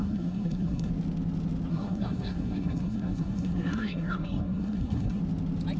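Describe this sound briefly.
Steady low drone of engine and road noise inside a moving vehicle's cabin at highway speed, with brief snatches of quiet talk now and then.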